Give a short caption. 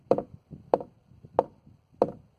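Hammer driving a nail that blew out the side of a wooden framing board back into the wood.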